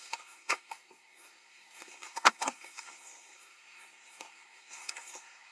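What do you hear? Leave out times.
Hand soldering of header pins on a circuit board: soft, irregular clicks and taps of the soldering iron tip and solder wire against the pins and board, with a few brief hisses.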